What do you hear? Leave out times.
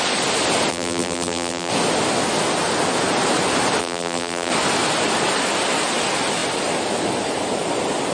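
Small waves washing onto a sandy beach.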